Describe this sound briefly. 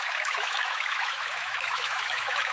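Steady bubbling and trickling water, a dense run of tiny pops and splashes, with no deep sound under it.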